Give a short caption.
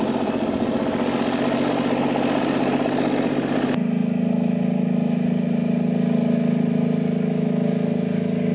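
Armoured military vehicles' engines running as they drive.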